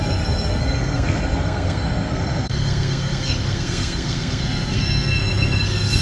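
Class 717 electric multiple unit at the platform: a steady rumble with several steady high electrical whines, growing a little louder with more hiss near the end.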